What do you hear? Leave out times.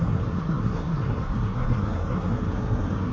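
Steady road and engine noise inside the cabin of a moving Ford Freestyle, heard from the back seat.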